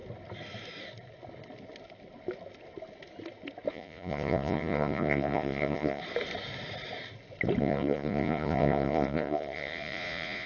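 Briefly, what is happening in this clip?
A scuba diver breathing underwater through a regulator.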